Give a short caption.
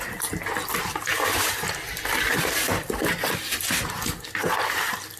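A hand mixing chicken legs and potato chunks in a wet marinade in a bowl.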